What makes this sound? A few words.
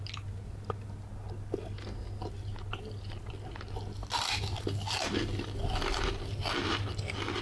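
cracker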